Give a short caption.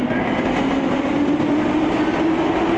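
Metro train moving past the platform and gathering speed: a steady rumble of wheels on rails.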